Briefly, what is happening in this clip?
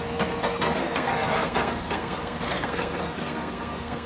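Heavy hydraulic scrap-shear machinery running with a steady drone, with scattered sharp clanks of scrap metal now and then.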